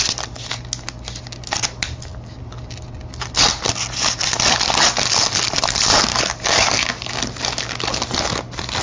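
A 2013 Certified football card pack's wrapper crinkling as it is opened, with cards clicking and sliding in the hands. The crinkling is densest from about three to six and a half seconds in.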